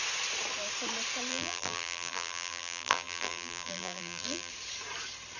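Sugar syrup sizzling as it hits toasted vermicelli in a hot metal pot, the hiss slowly dying down. A metal spoon stirs and clinks against the pot, with the sharpest clink about three seconds in.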